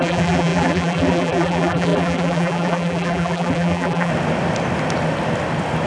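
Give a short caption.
Freight train's wheels rolling on the rails as the last cars move away, a steady rumble slowly fading, with steady rain falling.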